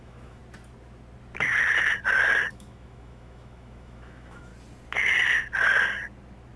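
A loud two-note whistled call, the second note a little lower than the first, sounded twice about three and a half seconds apart. A faint steady hum runs underneath.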